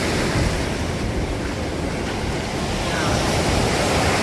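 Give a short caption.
Ocean surf breaking and washing up the sand, with wind gusting on the microphone as a low, uneven rumble.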